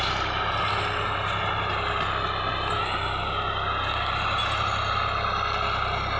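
Farm tractor's diesel engine running steadily under load while ploughing a field, pulling a tillage implement.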